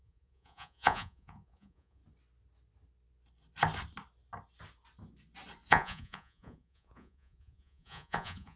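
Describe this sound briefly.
An 8-inch Victorinox chef's knife slicing through raw butternut squash and striking a wooden cutting board.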